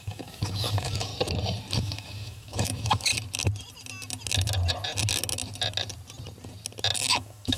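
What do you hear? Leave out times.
Wind and tyre rumble on a bike-mounted camera while riding.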